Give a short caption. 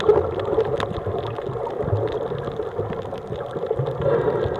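Muffled underwater water noise picked up by a camera held below the surface.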